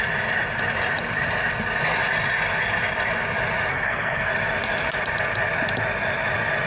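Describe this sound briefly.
Model RS3 diesel locomotive running with its Tsunami sound decoder playing a steady diesel engine sound through a small, tinny speaker. A few sharp clicks are heard along the way.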